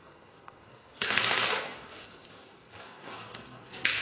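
A short burst of rapid fire from an airsoft gun on full auto, starting suddenly about a second in and lasting under a second before trailing off. A few fainter knocks follow.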